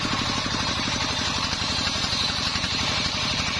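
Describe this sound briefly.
Homemade table circular saw running with a steady drive hum, its blade ripping lengthwise through sengon boards. The cutting comes and goes as the boards are fed.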